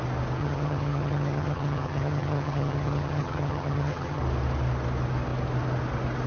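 Steady low mechanical hum with an even hiss over it.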